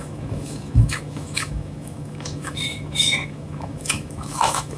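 Close-up mouth sounds of a person chewing spiced rice and shrimp, with scattered soft wet clicks and one sharp crunchy bite about four and a half seconds in.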